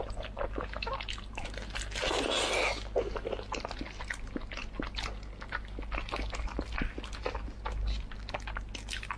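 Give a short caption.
Close-up eating sounds of braised beef knee bone sped up to double speed: wet biting, chewing and smacking as meat and tendon are gnawed and sucked off the bone, with several louder slurping bursts spread through.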